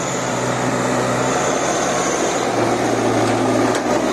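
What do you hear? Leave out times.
Case 770EX backhoe loader's diesel engine running steadily as the machine drives and pushes soil with its front bucket.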